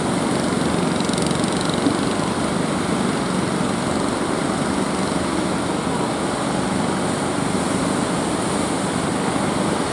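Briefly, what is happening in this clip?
Small fishing boat's engine running steadily over the rush of surf breaking on the shore.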